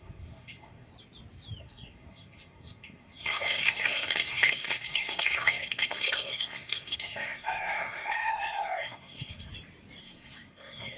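Hot cooking oil sizzling and crackling in a steel wok, starting suddenly about a third of the way in and easing off later. Small birds chirp faintly before it, and a rooster crows over the sizzle past the middle.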